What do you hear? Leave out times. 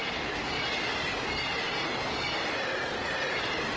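Japanese level crossing alarm ringing in a steady repeating beat.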